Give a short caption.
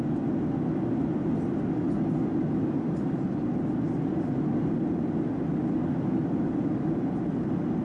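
Steady cabin noise of a Boeing 737-800 in cruise, heard inside the cabin at a window seat: an even, low rush of airflow and the CFM56-7B jet engines that holds constant throughout.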